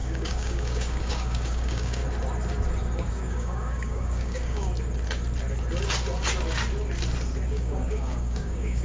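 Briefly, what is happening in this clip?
Trading cards and foil card packs being handled on a table: soft rustles and light clicks as card stacks are squared and packs are moved.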